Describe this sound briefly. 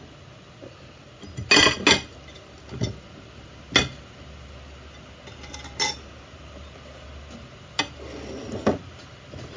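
Metal spoons, a glass bowl and ceramic plates clinking and knocking together as the dishes are gathered and stacked on a table. It comes as about eight separate clinks.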